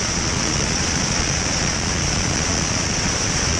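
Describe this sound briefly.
Steady rush of airflow over a wing-mounted camera in cruise flight, with a steady high hiss and, beneath it, the low, even drone of the Van's RV-10's propeller and piston engine.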